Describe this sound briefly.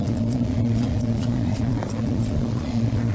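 Grooming scissors snipping fur from a dog's paw in short, irregular cuts, over a steady low hum.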